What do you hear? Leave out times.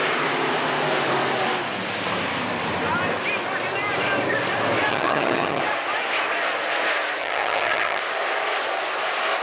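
A field of IMCA Modified dirt-track race cars running laps together, their engines rising and falling in pitch through the turns.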